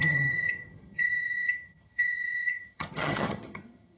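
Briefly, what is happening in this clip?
Microwave oven running with a low hum that winds down as it stops.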